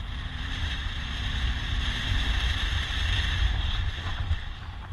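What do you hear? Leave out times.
BMW R1200GS Adventure's boxer-twin engine pulling along a gravel track, its revs climbing and falling under heavy wind noise on the microphone.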